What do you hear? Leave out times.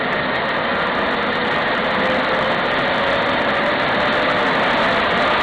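Steady running noise of a 7¼ inch gauge battery-electric miniature locomotive riding along its track, wheels on the rails, with a faint whine slowly rising in pitch.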